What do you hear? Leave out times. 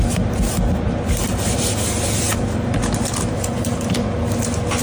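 A cleaning pad rubbing over a metal nail stamping plate as leftover stamping polish is wiped off, with light clicks and taps as things are set down on the mat.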